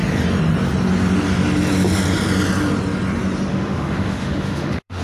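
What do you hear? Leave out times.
Road traffic.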